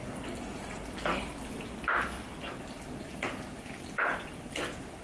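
Sauced penne being stirred and turned with a spatula in a nonstick frying pan: a few short scraping strokes against the pan, the two loudest about two and four seconds in, over a low steady background.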